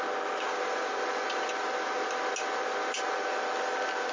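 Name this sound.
electronics bench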